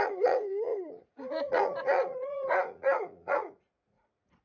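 Golden retriever vocalizing during play: a run of drawn-out, wavering calls that slide up and down in pitch, one held steady near the middle. The calls stop a little under four seconds in.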